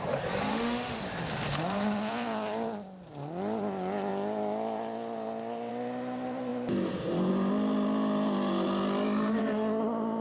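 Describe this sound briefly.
Rally cars passing one after another on a gravel stage, among them a Skoda Fabia S2000 and Ford Escorts: engines revving hard and falling away between gear changes as each car slides through a corner. The sound changes abruptly several times as one car gives way to the next.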